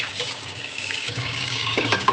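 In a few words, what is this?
water tap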